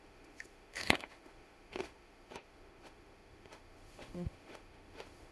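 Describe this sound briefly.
Close-up crunchy bites into a raw orange sweet pepper and chewing.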